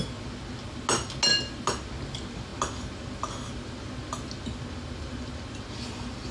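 Metal forks and spoons clinking against ceramic bowls during a meal: a string of sharp clinks, the loudest pair about a second in, ringing briefly.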